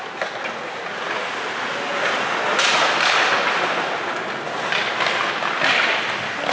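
Ice hockey play in a rink: a steady noisy wash of skates and crowd, broken by several sharp knocks of stick, puck and boards.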